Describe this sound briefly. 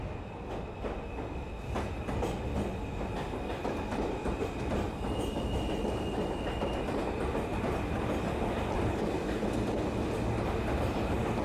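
New York City Subway train approaching and running past close by: a steady rumble of wheels on rail that grows louder, with rapid clicks over the rail joints.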